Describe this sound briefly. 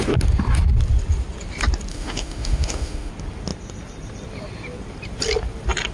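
Hand crumbling and squeezing dry flour bait on a woven plastic sack.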